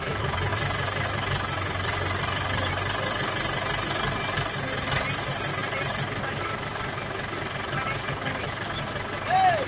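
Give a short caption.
Mahindra 575 DI tractor's diesel engine running with a loaded soil trailer hitched.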